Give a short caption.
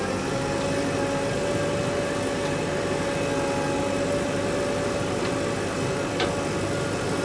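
Diesel engines of a JCB 3DX backhoe loader working its backhoe arm and a tractor idling beside it, running steadily with a constant whine. A few sharp knocks come through.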